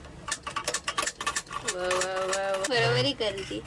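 Hand-held spark gas lighter clicking repeatedly, several sharp clicks in about a second and a half, as it is used to light a gas stove burner.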